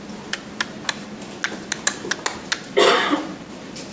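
About nine light, irregular clicks in under three seconds, then a short breathy sound about three seconds in.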